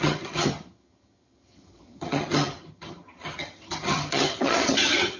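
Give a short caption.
Kitchen drawers and cupboard doors being opened and shut and things being moved about: several bouts of clattering and knocking.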